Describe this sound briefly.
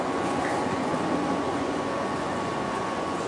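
Steady running noise heard from inside a moving transit vehicle, with a thin high whine held above it.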